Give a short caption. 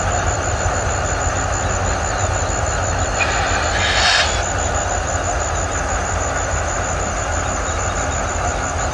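Steady rumble of heavy railway equipment working.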